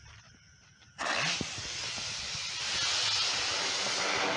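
Helicopter firework catching with a sudden sharp burst about a second in, then a steady rushing hiss as it spins and flies up in a shower of sparks.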